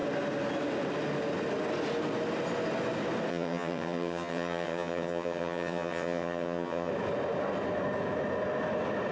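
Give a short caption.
London Underground battery-electric locomotives hauling an engineering train of flat wagons through a Tube platform: a steady rumble and clatter of wheels on rail, with a drawn-out whining tone that slowly rises in pitch.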